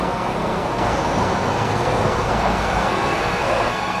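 Engine of a heavy tracked rocket-launcher vehicle running steadily, a loud, even rumble with a low hum.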